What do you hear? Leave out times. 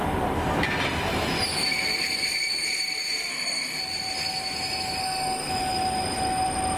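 Passenger coaches rolling slowly along the platform line, a continuous rumble with the wheels squealing.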